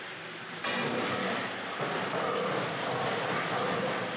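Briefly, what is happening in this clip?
Mutton and potato pieces sizzling in oil in a large aluminium kadai while a long-handled metal spatula stirs and scrapes them.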